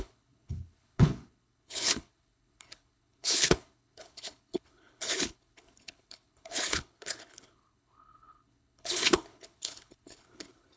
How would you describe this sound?
Sound effects > Objects / House appliances
GAMEMisc-Samsung Galaxy Smartphone, CU Card, Swipe Out of Dealer Shoe Nicholas Judy TDC
A card swiping out of a dealer shoe.
dealer, card, Phone-recording, shoe, foley, swipe